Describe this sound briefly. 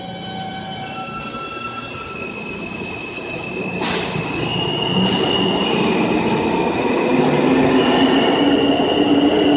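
R160A New York City subway train pulling out of the station.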